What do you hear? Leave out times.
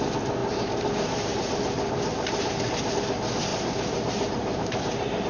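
A 2009 Hino Blue Ribbon II PDG-KV234L2 city bus's diesel engine running steadily with a constant hum, heard from inside the passenger cabin, with a couple of faint clicks.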